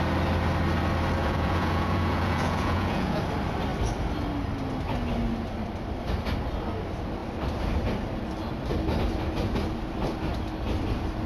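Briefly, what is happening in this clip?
Inside a diesel railcar on the move.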